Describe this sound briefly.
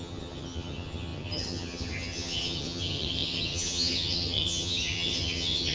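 A chorus of birds chirping: many short, high calls overlapping without a break, over a low steady rumble.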